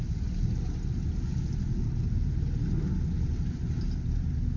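Boat's outboard motor running steadily at low speed, a constant low drone with no change in pace.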